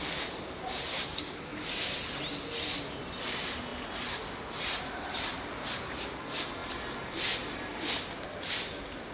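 Regular scuffing strokes on a gritty concrete floor, about one and a half a second, each a short dry hiss.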